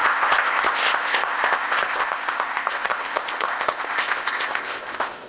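Audience applauding, with many hands clapping, dying away near the end.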